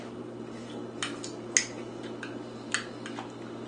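A spoon clinking against a cup of soup several times while someone eats, over a steady low hum.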